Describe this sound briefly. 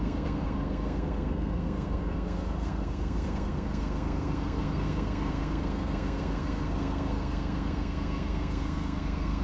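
A fishing boat's engine running steadily, an even drone with no change in speed.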